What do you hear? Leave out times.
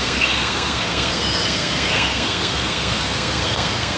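Outdoor ambience: a steady low background hum with scattered faint bird chirps.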